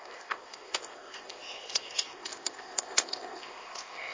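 Scattered light clicks and small rattles of a LiPo battery pack and its yellow plastic XT60-style plugs being handled and fitted together.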